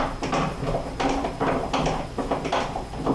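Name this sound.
screwdriver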